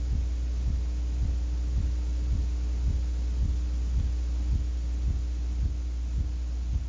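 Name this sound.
electrical hum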